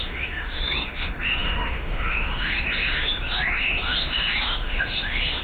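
Many small birds chirping at once: a dense chorus of short, overlapping chirps over a low steady rumble.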